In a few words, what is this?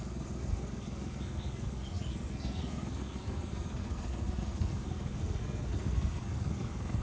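diesel train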